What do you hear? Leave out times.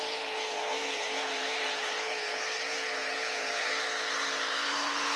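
Modified four-wheel-drive pulling truck's engine held at high revs under load as it drags the sled.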